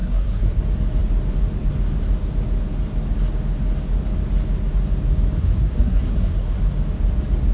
Auroville, Matrimandir, Inner chamber
world listening day, Auroville, India, Matrimandir, silence, meditation, inner chamber